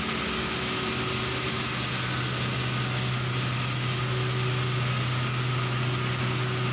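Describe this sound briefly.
A steady low machine hum over a constant hiss.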